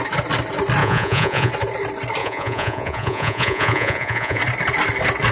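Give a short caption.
Cement mixer running as a makeshift washing machine, its drum turning a load of clothes in water. There is a steady motor hum with continual rattling.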